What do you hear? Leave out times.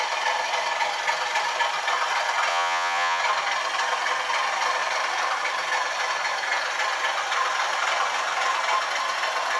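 00-scale model locomotive running along the layout's track, giving a steady, even mechanical running noise.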